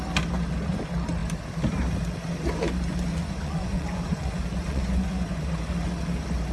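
Small fishing boat's engine running at a steady trolling speed, a constant low hum, with water and wind hiss over it.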